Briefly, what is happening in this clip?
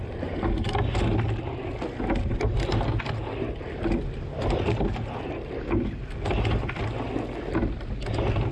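Water splashing and rushing past a racing single scull as it is rowed.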